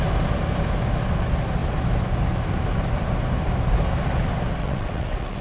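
Steady outdoor rumble with wind buffeting the microphone and a low hum of vehicle engines, easing slightly near the end.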